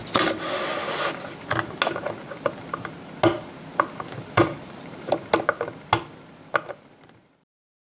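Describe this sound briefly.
Needle-nose pliers clicking and scraping against a small brass retaining pin set in a metal lock body as the pin is gripped and pulled.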